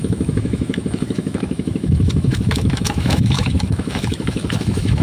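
A small engine running with a steady, low, fast-pulsing rumble. Light clicks and knocks come from a bamboo fishing rod being handled, about halfway through and again near the end.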